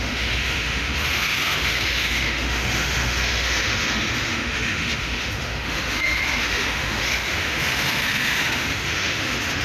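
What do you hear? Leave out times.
Freight wagons of a bauxite ore train rolling past on broad-gauge track.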